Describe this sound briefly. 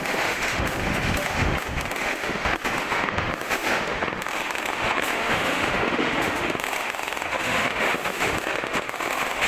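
Many fireworks and firecrackers going off at once: a dense, continuous barrage of overlapping bangs and crackling with no pause.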